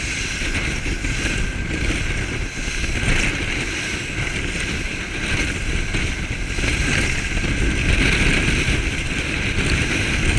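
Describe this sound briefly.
Small powerboat running through rough chop: water rushing and spraying along the hull, with wind buffeting the microphone.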